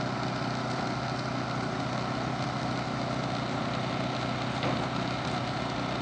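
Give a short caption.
An engine running steadily at one constant speed, a continuous drone with no change in pitch.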